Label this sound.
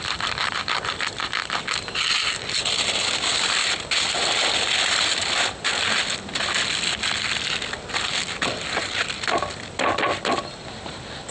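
aluminium foil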